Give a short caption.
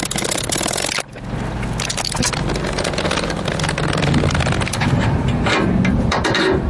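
Ratchet wrench clicking in runs on the suspension bolts of a Honda Civic, mixed with clinks, knocks and scrapes of the steel lower control arm and front suspension parts being worked loose and handled.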